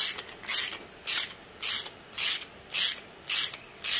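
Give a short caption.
A few light clicks of small parts being handled.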